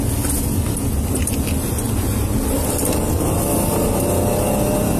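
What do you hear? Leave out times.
Ford patrol vehicle's engine and road noise heard inside the cabin as it pulls away and accelerates.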